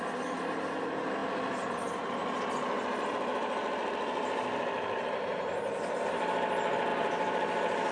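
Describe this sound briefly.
Radio-controlled scale construction models working, a tracked excavator with hydraulic arms and a model tipper truck: a steady mechanical whine and hum from their motors. It gets louder.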